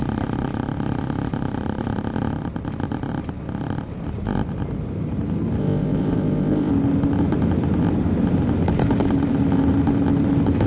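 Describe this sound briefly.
Caterpillar C13 ACERT six-cylinder diesel of an MCI D4500CL coach pulling hard.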